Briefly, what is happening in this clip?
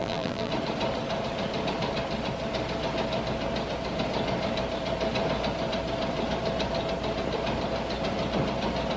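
Subway car noise: a steady rumble and fine rattle with a constant hum, unchanging throughout.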